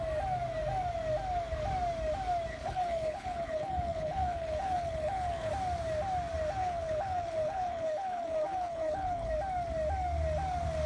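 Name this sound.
siren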